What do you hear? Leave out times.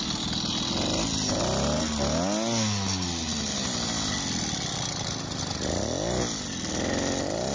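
Small engine of a motorised bicycle running just after being started.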